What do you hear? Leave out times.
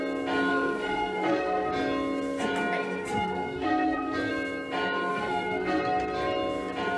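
A ring of four church bells, cast by John Taylor & Co. of Loughborough in 1878 and tuned F, E-flat, C and F with a tenor of about 15 cwt, rung in rounds. The bells strike one after another in a steady, even, repeating sequence, each note ringing on under the next.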